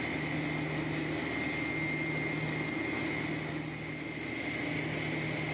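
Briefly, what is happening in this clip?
Borewell drilling rig running steadily.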